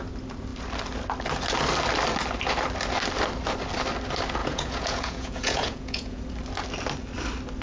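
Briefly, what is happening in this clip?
Crunchy Kuai Kuai corn snacks being chewed in scattered crisp crunches.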